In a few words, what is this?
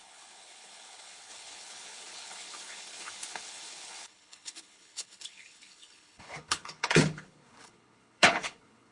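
frying oil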